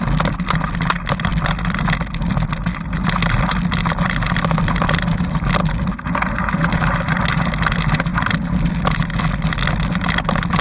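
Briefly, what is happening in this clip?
Steady rumble and constant rattling from a bike ridden along a rough dirt trail, picked up by a camera mounted on the bike.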